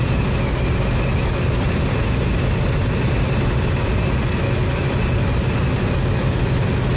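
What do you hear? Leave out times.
Steady drone of a semi-truck's diesel engine and road noise heard inside the cab while driving, deep and even, with no change in pitch.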